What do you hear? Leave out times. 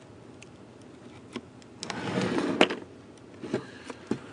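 Handling noise from a laptop logic board being worked loose and lifted from its aluminium case.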